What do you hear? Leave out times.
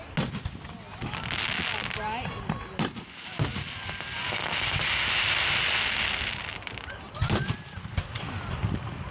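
Aerial fireworks shells bursting overhead: about ten sharp booms at uneven intervals, with stretches of crackling and hissing between them.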